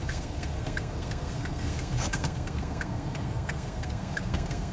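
Car cabin at crawling speed on a snow-covered highway: a steady low rumble of engine and tyres on packed snow, with a run of light ticks about three a second.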